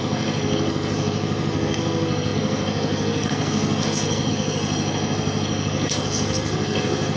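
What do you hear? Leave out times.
Scissors cutting a plastic and cardboard blister pack.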